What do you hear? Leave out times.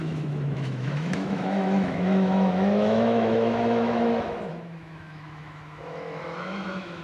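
Rally cars driving hard on a gravel stage one after another, among them a Subaru Impreza WRX. The engine note climbs and falls with each gear change and lift, with a hiss as each car passes.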